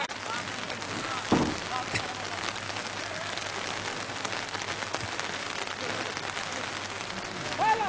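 Steady rain falling, with many small drops ticking close by. A short shout is heard about one and a half seconds in.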